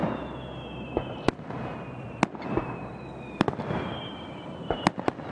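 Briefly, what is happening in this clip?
Starmine fireworks barrage: a rapid run of shell bursts and sharp bangs, with many whistles falling in pitch throughout.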